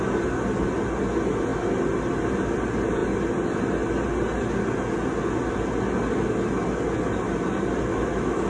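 Steady, loud rush of air from the blower that drives a soft-play frame's ball-suction tubes, with a faint steady hum under it.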